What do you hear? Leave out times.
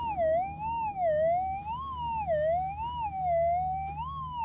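Minelab GPX 6000 gold detector's audio.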